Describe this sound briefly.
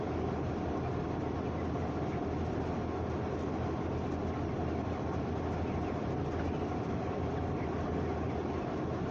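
Steady din inside a broiler house: the massed chatter of a large flock of broiler chickens over a constant mechanical hum.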